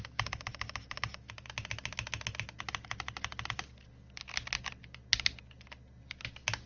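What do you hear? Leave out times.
Typing on a Kyria58 split mechanical keyboard with lubed Drop Holy Panda tactile switches and DSA doubleshot keycaps.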